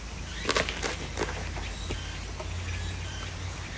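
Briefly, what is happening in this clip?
Gloved hands handling plastic plant pots and potting soil: scattered light knocks and rustles.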